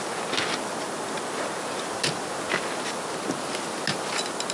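A hiker's boots and trekking poles on rocky ground: a few scattered sharp clicks and scrapes over a low hiss, the sharpest about four seconds in.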